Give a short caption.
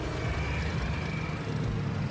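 Twin-engine jet airliner on final approach to landing, its engines giving a loud, steady rumble and hiss.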